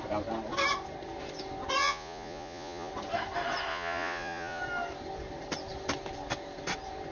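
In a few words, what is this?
chicken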